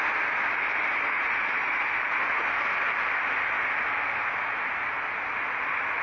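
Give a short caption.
A steady rushing hiss of noise that slowly grows fainter.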